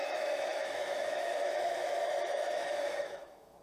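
Embossing heat gun blowing steadily as it melts thick embossing powder on a puzzle piece. It stops about three and a half seconds in.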